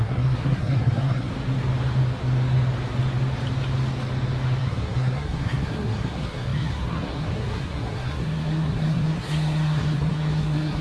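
Twin outboard motors idling with a steady low hum, the pitch stepping up slightly about eight and a half seconds in.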